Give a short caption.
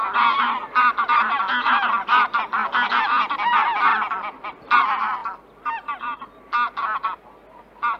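Greylag geese honking repeatedly.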